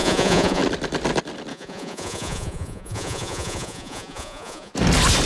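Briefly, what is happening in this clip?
War-film battle soundtrack.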